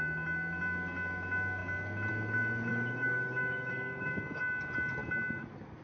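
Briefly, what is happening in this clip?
Railroad crossing bell ringing in a rapid, even rhythm while the crossing signals flash and the gate arms lift after the train has cleared.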